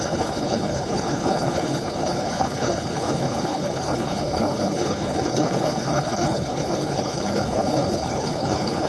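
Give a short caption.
Hose-fed gas blowtorch burning with a steady hiss as its flame heats a copper pipe tee joint to solder it. A single short tap sounds late on.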